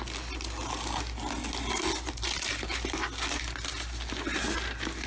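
Glossy wrapping paper crinkling and tearing as a package is slit open with a craft knife and unwrapped: a steady run of irregular crackles and snaps.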